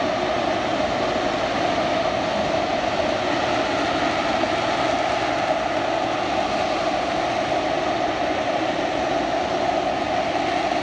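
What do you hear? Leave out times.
AV-8B Harrier II Plus jump jet hovering, its Pegasus turbofan running steadily and loudly, with a strong whine held at one pitch over the jet noise.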